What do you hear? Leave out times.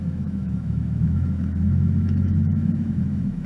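Kubota R430 articulated wheel loader's turbo-diesel engine running and revving up and down under hydraulic load as its grapple lifts and moves a log.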